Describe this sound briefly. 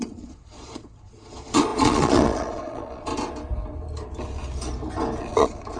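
Handling noise at a wooden budgie nest box and coconut-fibre nest.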